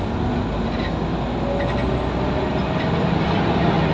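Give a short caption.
Scania L94UB single-decker bus heard from inside the cabin, its rear-mounted 9-litre five-cylinder diesel pulling with a slowly rising note.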